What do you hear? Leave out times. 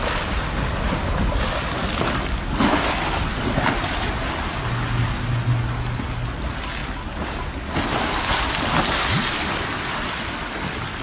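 Swimming pool water sloshing and slapping in waves set off by earthquake shaking.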